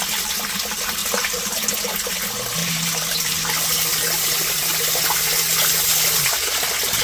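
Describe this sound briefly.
Water pouring and trickling into a sump pit from the drain-tile inlet, around a submersible sump pump that is running nonstop to keep up with the inflow.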